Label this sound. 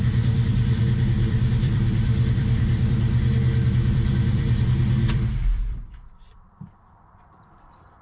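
car engine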